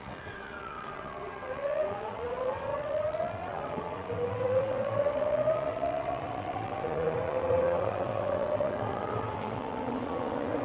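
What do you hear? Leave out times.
Tokyu 9000 series electric train pulling away and accelerating, heard from inside the car: its GTO-VVVF inverter traction drive whines.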